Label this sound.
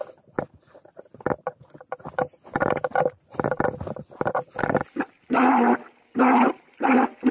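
dog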